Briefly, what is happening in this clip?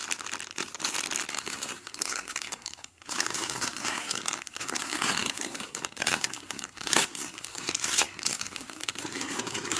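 Plastic poly mailer crinkling and rustling as it is pulled open by hand and a plastic-wrapped garment is drawn out of it.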